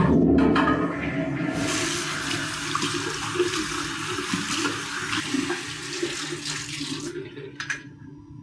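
A toilet flushed by its tank lever: a click and a loud low rush of water. A bathroom sink tap then runs steadily over washing hands and is shut off about six and a half seconds in, followed by a short sharp sound.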